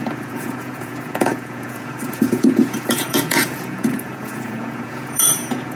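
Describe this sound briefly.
Soft handling sounds of hands patting and pressing potato dough over a starch-dusted silicone mat while shaping zrazy. A few light, ringing clinks come at intervals.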